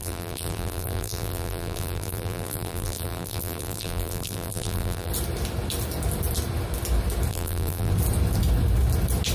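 Rain dripping, with scattered drops tapping close by at irregular intervals over a faint steady hum. A low rumble swells over the last few seconds.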